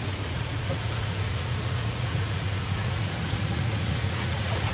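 Steady rush of water and air bubbling into a koi holding vat, with a low, even pump hum underneath.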